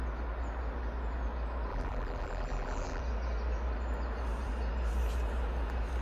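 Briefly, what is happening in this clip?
Class 56 diesel locomotive's Ruston-Paxman V16 engine approaching from a distance, a steady low rumble that grows gradually louder as it nears.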